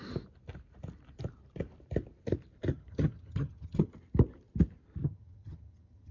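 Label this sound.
footsteps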